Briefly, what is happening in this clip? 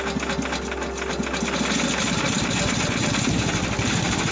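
Small air-cooled single-cylinder engine of a motor-dog snow tractor running with a fast, even firing beat.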